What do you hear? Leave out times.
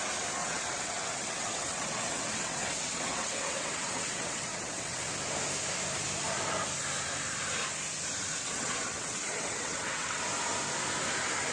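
High-pressure washer jet spraying onto a backhoe loader's steel arm and body: a steady hiss of water, with a low steady hum underneath.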